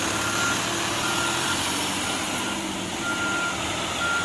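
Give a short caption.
Diesel engines of a Case IH Austoft 4000 sugarcane harvester and a tractor running steadily under load, their pitch shifting a little.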